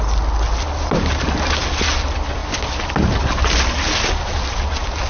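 Two sharp blows on wood, about two seconds apart, each with a short ring.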